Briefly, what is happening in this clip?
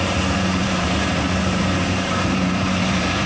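Rice combine harvester running steadily as it cuts through standing rice: an even mechanical hum with a constant tone.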